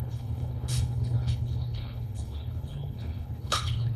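Eating and handling of seafood-boil crab legs and shells at a table: a few sharp clicks and cracks, the loudest one near the end, over a steady low hum.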